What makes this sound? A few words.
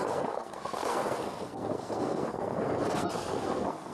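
wind noise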